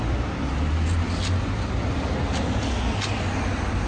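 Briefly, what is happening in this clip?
Steady low rumble of a car running nearby, with a few faint clicks over it.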